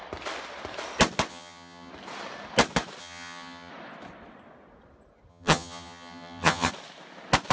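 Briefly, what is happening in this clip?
Gunshots at a 3-gun match stage.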